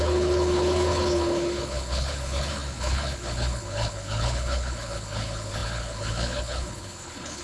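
Loaded dump truck's diesel engine pulling under load as the tilted truck works slowly along a muddy, rutted track, running low and steady. It eases off about six and a half seconds in and picks up again briefly near the end.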